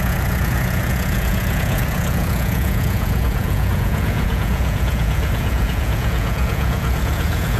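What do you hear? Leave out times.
Engines of antique farm tractors running as they drive slowly past one after another.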